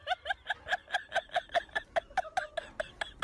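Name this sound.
laughter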